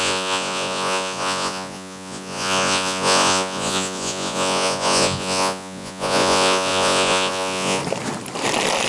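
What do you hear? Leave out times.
Tissue paper being crinkled and rubbed by hand.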